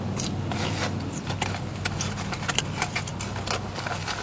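A mouthful of burger being chewed close to the microphone, with many small irregular wet clicks over a steady low hum.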